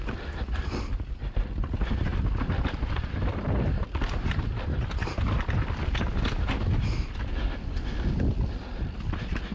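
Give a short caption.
Wind buffeting the microphone during a mountain-bike descent, with the tyres on rough trail and the bike rattling and knocking over bumps.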